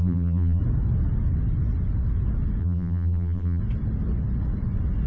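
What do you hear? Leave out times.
Steady low rumble with no distinct events, its energy mostly in the deep bass.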